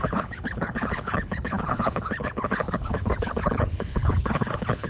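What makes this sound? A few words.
duck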